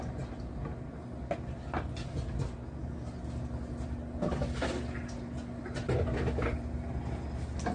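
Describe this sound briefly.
Old microwave running with a steady hum while popcorn pops inside now and then, mixed with the light clatter of eggs and a plastic steamer lid being handled.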